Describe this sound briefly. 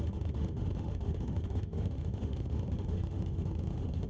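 Turbocharged drag car engine heard close up. It idles.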